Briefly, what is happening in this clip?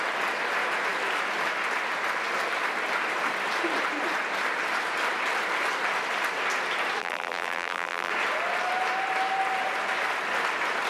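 Large audience applauding steadily.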